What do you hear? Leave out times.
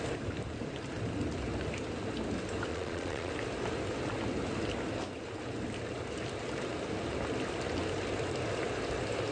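Steady rain falling on a house roof and its gutter, a dense, even patter that never lets up.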